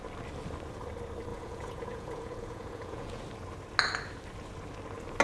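Beef simmering in oil and its own juices in a pot, a low steady sizzle and bubbling, with one short clink about four seconds in.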